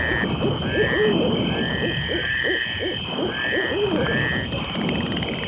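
Animal calls: a string of short, arching high calls repeating about once a second, lower warbling calls beneath them, and a steady high drone.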